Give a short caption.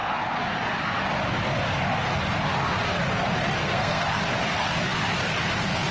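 Saab JAS 39C Gripen's single Volvo RM12 turbofan at full power during the takeoff roll and climb-out.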